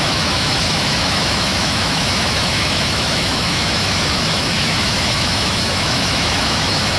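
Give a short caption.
Loud, steady din of sawmill machinery running, an even noise with a constant high hiss and no distinct strokes.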